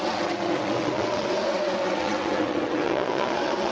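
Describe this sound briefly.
NASCAR stock cars' V8 engines at racing speed as cars go past on the straight, the engine notes sliding down in pitch as they pass.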